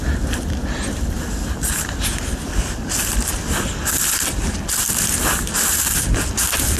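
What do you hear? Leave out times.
Footsteps and rustling on dry grass and stones along a riverbank, short crunches and scrapes over a low outdoor background.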